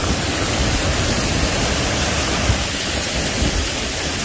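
Small waterfall cascading over rocks: a steady rush of water, with an uneven low rumble underneath.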